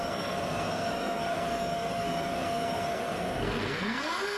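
Vacuum cleaner running steadily while a small electric drill bores pilot holes into brick with a masonry bit. Near the end a motor whine drops away and climbs back up to a steady, lower pitch as the drill starts again.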